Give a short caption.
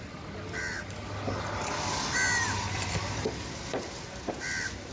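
Heavy fish-cutting knife chopping through yellowfin trevally into a thick wooden board.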